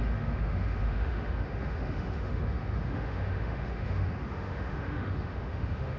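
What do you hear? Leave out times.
Outdoor ambience: a steady low rumble like wind on the microphone or distant traffic.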